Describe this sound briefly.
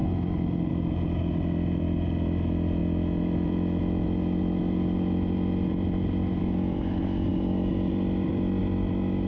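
Dirt bike engine running steadily under way, heard up close from the rider's seat, with its pitch and loudness holding nearly constant at a cruising speed.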